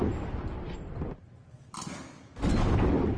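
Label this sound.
rifle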